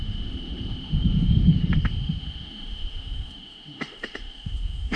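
A steady high insect trill, like crickets, over a low wind rumble on the microphone. Near the end a quick run of loud duck quacks starts, with a few fainter quacks before it.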